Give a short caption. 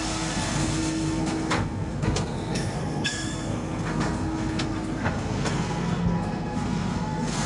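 Freight cars rolling slowly during a switching shove: a steady low rumble of wheels on rail, broken by scattered clanks and knocks, with a few faint, short wheel squeals.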